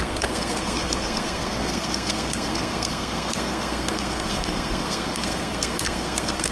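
Sparse, irregular small clicks and scratches of a tool picking and scraping softened paint off the bumper of a plastic model vehicle during hairspray chipping, over a steady low hum.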